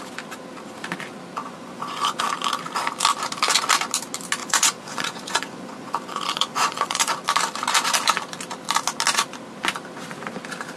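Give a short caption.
Thin plastic beer bottle being cut and handled with a utility knife and shears: quick clicking, scraping and crackling of the plastic in two long stretches.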